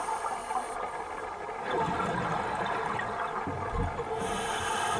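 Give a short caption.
Scuba regulator breathing underwater.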